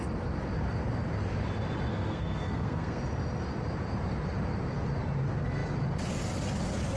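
Steady low rumble of outdoor urban background noise, with no distinct event; the hiss brightens abruptly about six seconds in.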